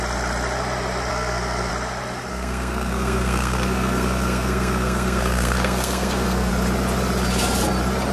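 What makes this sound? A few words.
backhoe loader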